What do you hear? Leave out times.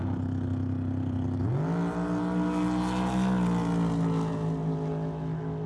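Two drag-racing cars at the starting line.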